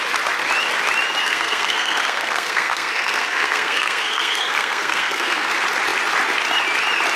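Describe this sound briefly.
Audience applauding steadily, a dense even clatter of many hands, with a few thin high gliding tones running through it.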